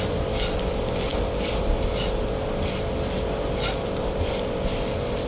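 Spatula scraping and stirring mashed potato stuffing in a non-stick frying pan, irregular soft scrapes over a steady low hum.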